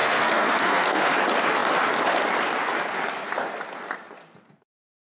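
Audience applauding, dying away over the last second or so and stopping about four and a half seconds in.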